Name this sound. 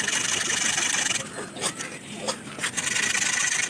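knife scraping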